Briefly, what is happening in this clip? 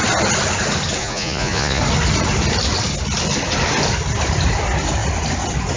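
Heavy rain pouring steadily, with water gushing from a leaking roof gutter.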